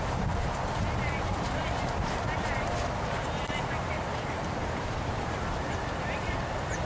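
Horse trotting on sand arena footing: soft, muffled hoofbeats over a steady low rumble, with short high chirps now and then.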